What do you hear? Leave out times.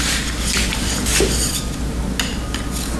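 Light clicks, scrapes and rustles of small plastic parts being handled, over a steady low hum.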